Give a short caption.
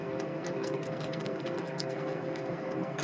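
A steady low hum of several held tones.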